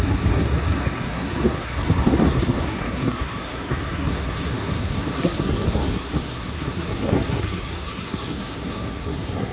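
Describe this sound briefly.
A passenger boat under way: a steady engine drone and the rushing of its wake along the hull, with wind buffeting the microphone in uneven gusts. A thin steady whine runs underneath.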